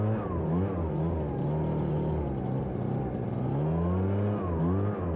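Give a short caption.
Clatter of equipment being handled on a trailer rack.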